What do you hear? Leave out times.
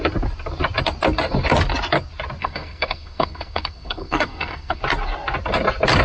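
Irregular small clicks and taps of hard plastic car interior trim being handled: the centre-console decorative plate, just pried loose.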